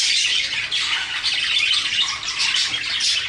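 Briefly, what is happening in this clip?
Rose-ringed parakeet squawking and chattering in a rapid, almost unbroken run of high-pitched calls.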